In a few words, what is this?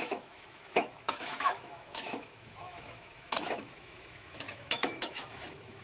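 spatula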